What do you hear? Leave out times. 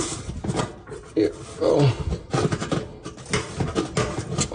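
Pliers clinking and scraping against the metal ignitor bracket and sheet-metal broiler compartment of a gas oven: irregular knocks and clicks.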